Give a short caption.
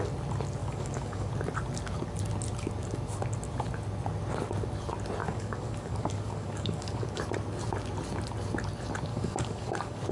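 Cairn Terrier mother licking and chewing at a newborn puppy's birth sac during whelping.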